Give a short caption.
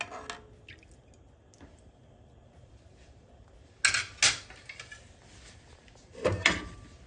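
Metal spoon stirring a watery vegetable mix in a pan, scraping and clinking against the pan in four short bursts.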